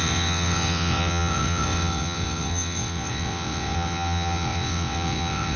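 Steady low rumble of many motorbike engines and road traffic at a railway level crossing, with faint steady high tones running above it.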